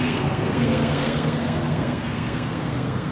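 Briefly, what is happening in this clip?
Formula One car engines revving and passing, several at once, their pitches overlapping and rising and falling without a break.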